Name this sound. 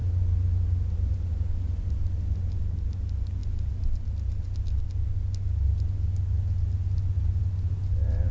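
wind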